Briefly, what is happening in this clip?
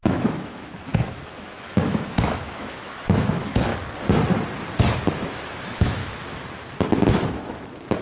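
Aerial fireworks shells bursting.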